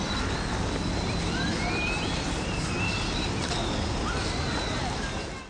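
Small songbirds calling, with thin high chirps and short rising notes, over a steady low background rumble. The sound fades out near the end.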